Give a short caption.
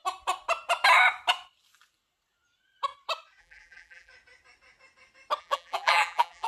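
Red junglefowl rooster calling for hens.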